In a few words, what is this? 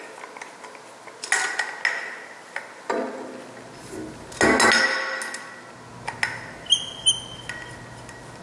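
hex key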